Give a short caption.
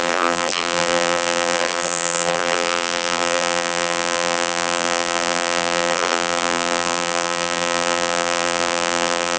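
Daewoo ACE-H100 horizontal machining center running with a steady hum, with a dozen or so short metallic clicks and knocks scattered through it.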